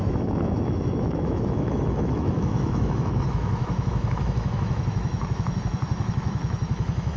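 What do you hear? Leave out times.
Motorcycle engine running with an even, pulsing beat.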